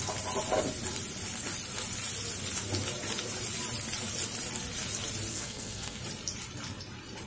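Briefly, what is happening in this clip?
A tempering of whole spices sizzling in hot oil in a kadhai, with a wooden spatula scraping the pan as it is stirred.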